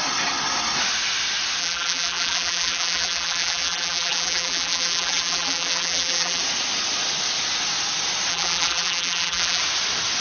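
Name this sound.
steam locomotive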